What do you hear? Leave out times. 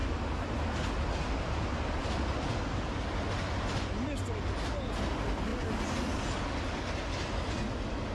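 Enclosed autorack freight cars rolling past close by at speed: a steady, loud rumble of steel wheels on rail, with a running stream of clicks and clanks from the wheels and the car bodies.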